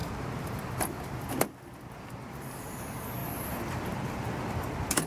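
A steel shop door pulled shut, with a knock and then a sharp clack about a second in. Near the end come a few quick clicks as the door's lever lock is worked with a key. A steady hiss runs underneath.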